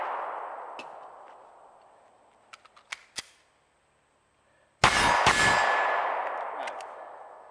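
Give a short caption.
A shot timer's beeps.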